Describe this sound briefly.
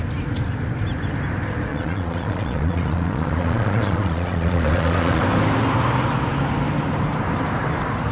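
Black skimmer colony calling.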